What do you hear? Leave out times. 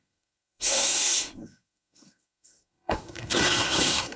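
Cordless impact driver run in short bursts on the bolts of a plug-in hybrid's high-voltage battery pack.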